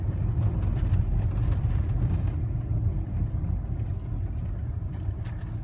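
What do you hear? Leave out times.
Inside a moving car on a packed-snow road: a steady low rumble of engine and winter tyres.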